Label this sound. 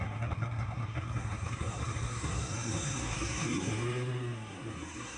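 car engine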